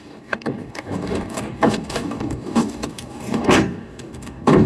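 Scattered light clicks and knocks, a few sharper than the rest, from hands working a snap-in clip out of the bolt hole in a metal bumper bracket.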